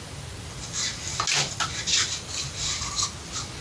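A sharp tap about one and a half seconds in, then a few soft scrapes and rubs: a plastic paint cup and plastic spoon being handled.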